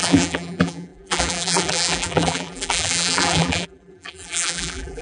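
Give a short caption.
Kitchen knife slicing through red capsicum and tomato on a wooden chopping board.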